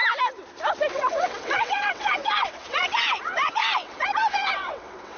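Children shouting and squealing excitedly in short, high-pitched calls one after another, with a brief lull near the end.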